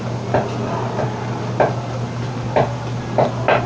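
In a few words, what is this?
clicks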